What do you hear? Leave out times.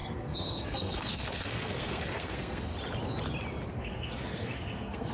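Outdoor pond ambience: birds chirping on and off over a steady high insect hum.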